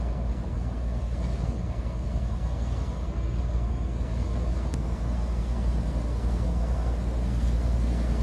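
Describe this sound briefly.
Hayabusa-class missile boat under way at speed: a steady low hum of its gas turbines and waterjets with the rush of its bow wave and wake.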